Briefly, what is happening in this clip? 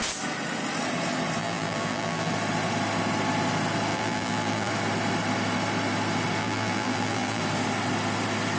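Diesel engine of an Aimix AS2.6 self-loading concrete mixer running steadily.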